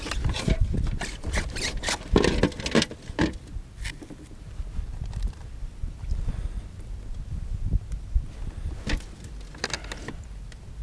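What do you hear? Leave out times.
Rumbling wind on the microphone, with scattered knocks and rattles of gear handled on a fishing kayak.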